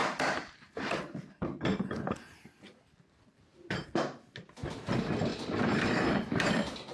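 Hard plastic Milwaukee Packout tool case being handled: a run of sharp knocks and clicks as it is closed and lifted, then a longer scraping rustle with more knocks about four and a half to six and a half seconds in as it is pushed back onto a steel shelf.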